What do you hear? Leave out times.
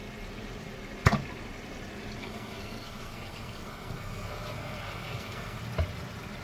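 Chopped tomato and onion sizzling in olive oil in a saucepan, a steady frying hiss.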